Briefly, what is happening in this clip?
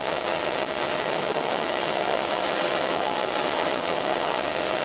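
Adelaide Metro 3100-series diesel railcar running along the line, heard from inside near the front.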